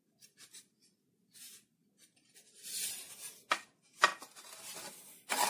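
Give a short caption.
Gloved hands handling an aluminium profile and setting it against a lathe's steel cross slide: a series of sharp light clicks and knocks of metal on metal, with soft rubbing and scraping between them.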